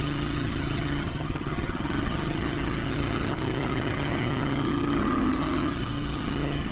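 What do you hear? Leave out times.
KTM 250 XC-F single-cylinder four-stroke dirt bike engine running under load on a trail ride, the revs rising and falling as the throttle is worked. A few sharp knocks from the bike striking the ground.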